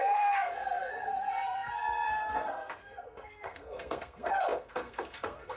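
Several people's voices overlapping in a small, crowded bar room, loudest in the first second. A run of sharp short knocks follows near the end.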